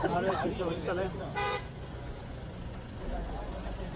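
A single short car horn toot, about one and a half seconds in, over the steady low hum of a car engine running close by.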